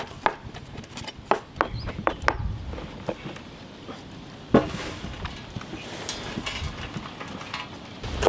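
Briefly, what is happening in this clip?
A large knife chopping green chillies on a wooden cutting board: sharp chops in irregular runs, with quieter stretches between.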